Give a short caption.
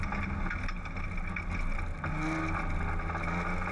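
BMW E36 328is straight-six heard from inside the cabin, pulling hard.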